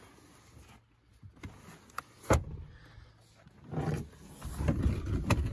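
A car's rear seat cushion being manoeuvred back into place. A sharp knock comes about two seconds in, then a stretch of low bumping and rubbing of the seat against the car's trim and floor, with a click in the middle of it.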